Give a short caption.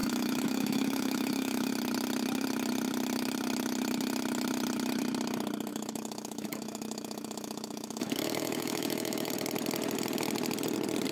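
A large-scale radio-controlled warbird model's engine is started by hand-flipping the propeller.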